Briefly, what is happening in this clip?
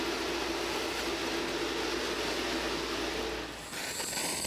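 Steady machine hum with a low rumble and occasional light clicks and knocks of metal grates and smoker door as brisket is loaded into a commercial smoker; the hum breaks off abruptly several times.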